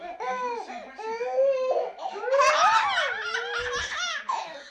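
A toddler giggling and laughing in high-pitched bursts, loudest about halfway through.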